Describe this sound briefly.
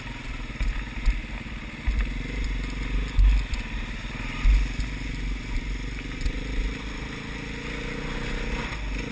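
Enduro motorcycle engine revving up and down as the bike is ridden over a dirt trail, heard from a camera on the bike, with a steady low wind rumble on the microphone.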